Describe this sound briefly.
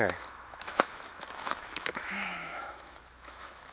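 Footsteps through dry leaf litter on a forest floor, with twigs snapping underfoot as sharp irregular clicks.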